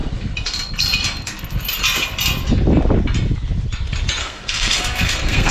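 Steel livestock gate panels clattering and rattling as they are handled, in two spells, over a steady low rumble of wind buffeting the microphone.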